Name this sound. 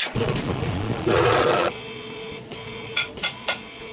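welding and hammer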